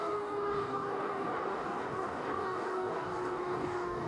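Bombardier CRJ1000 regional jet passing low on final approach, its two rear-mounted turbofans running at approach power: a steady, loud rushing noise with a whining tone that slowly falls in pitch.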